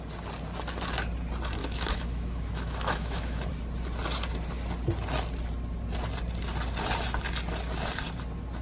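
Plastic cling film crinkling as hands press it down over a glass bowl of tapioca pearls in syrup: a string of irregular faint crackles, the sharpest in the first three seconds.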